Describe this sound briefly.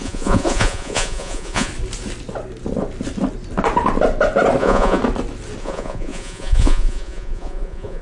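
Handling noise from opening a sealed box of trading cards: plastic wrap crinkling and tearing, with scattered clicks and taps from packaging and cases.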